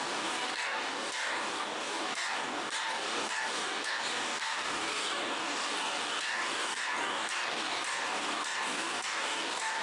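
Hammer striking the heated steel of a Willys MB jeep's front bumper, about two blows a second with a short break in the middle, to straighten the bent bumper. An oxy-acetylene torch flame keeps up a steady hissing roar under the blows.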